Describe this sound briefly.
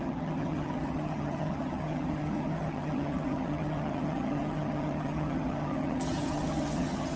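Spray gun hissing as it sprays chrome solution, over a steady machine hum.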